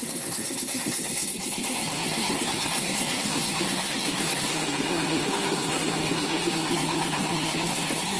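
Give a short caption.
Stationary diesel engine running steadily, driving a belt-driven meat grinder through V-belts and pulleys, with a fast, even firing beat. This is a test run of the grinder machine before use.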